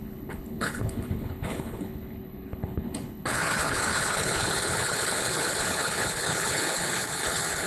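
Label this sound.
MIG welder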